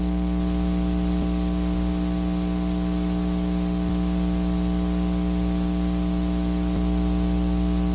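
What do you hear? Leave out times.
Steady electrical mains hum with a faint hiss above it, and no other sound.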